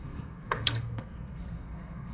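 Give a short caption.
Mud crab claw shell being cracked and broken apart to get at the meat: a series of sharp cracks and clicks.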